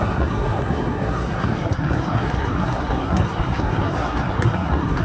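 Steady low rumble of wind buffeting the microphone over open water, with a few faint ticks.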